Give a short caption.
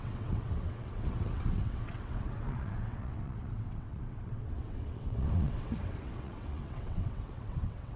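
A motor vehicle's engine running steadily, a low hum with uneven low rumble over it.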